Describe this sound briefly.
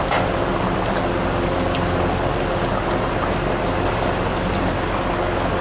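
Chicken curry boiling in a pot on a gas stove: a steady bubbling hiss.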